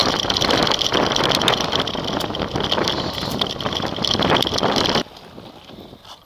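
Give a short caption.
Rush of wind on the microphone and the rattle of a mountain bike ridden fast over a rough grass track and dirt trail.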